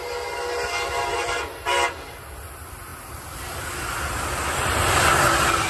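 Amtrak Metroliner cab car's five-chime Nathan K5LA air horn sounding one long blast and then a short one as the train approaches at over 100 mph. The rush of the passing train then builds to the loudest part, with another short horn note near the end.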